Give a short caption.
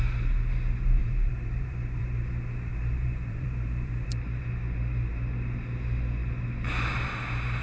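A steady low hum.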